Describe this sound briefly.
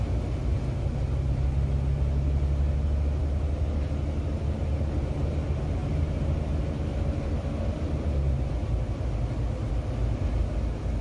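Volvo B9TL double-decker bus under way, heard from the upper deck: its six-cylinder diesel engine running steadily with tyre and road rumble.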